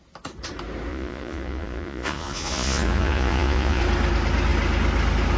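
Kubota LX2610 tractor's diesel engine being started: the starter cranks for a couple of seconds, the engine catches about two and a half seconds in and settles into a steady idle. This is the first start after an oil change.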